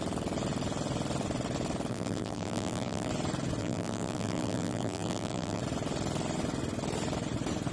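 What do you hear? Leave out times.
Restored Bernard W 810 stationary engine running steadily and loudly.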